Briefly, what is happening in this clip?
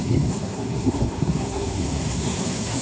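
Passenger train coaches rolling slowly over a level crossing. The wheels rumble and knock over the rail joints.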